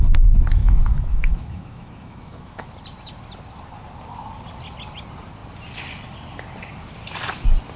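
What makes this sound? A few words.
footstep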